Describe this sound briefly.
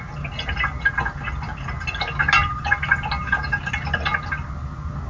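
Glass stirring rod clinking against the wall of a 2000 ml glass beaker while stirring sodium metabisulfite into a gold-bearing solution.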